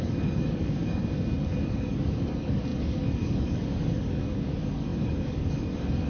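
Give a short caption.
Airbus A319's jet engines at takeoff thrust, heard from inside the cabin during the takeoff roll.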